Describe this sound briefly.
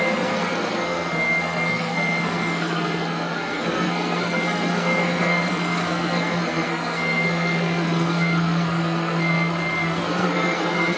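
Royal commercial upright vacuum cleaner running on carpet: a steady motor hum with a thin high whine.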